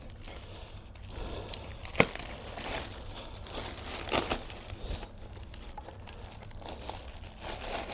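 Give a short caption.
Clear plastic wrapping crinkling and tearing as it is pulled and worked off a grinder by hand, with a few sharp clicks along the way.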